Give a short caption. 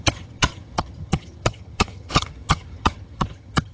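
Pestle pounding chillies and garlic in a coconut-shell bowl.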